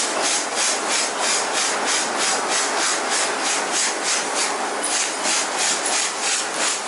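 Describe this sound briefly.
A small wooden-backed brush scrubbing back and forth over a stained shirt, scrubbing the stain out.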